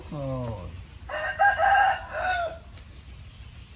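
A rooster crowing once: a single call of over a second that starts about a second in.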